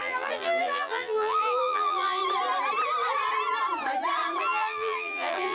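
A crowd of women talking and shouting all at once. About one and a half seconds in, one voice holds a long, high, wavering cry for about two seconds above the chatter.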